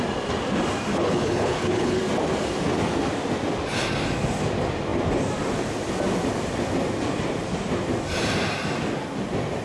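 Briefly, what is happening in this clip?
Tokyu 8500 series field-chopper electric train running past and slowing, its wheels clacking over rail joints.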